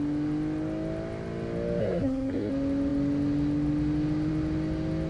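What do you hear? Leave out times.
Porsche 911 (992) flat-six engine heard from inside the cabin under hard acceleration.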